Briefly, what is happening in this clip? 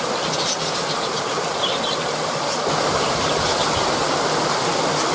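Steady rushing of water cascading over rocks in a small stream.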